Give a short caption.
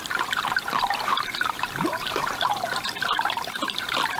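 Small forest creek trickling and babbling steadily over stones.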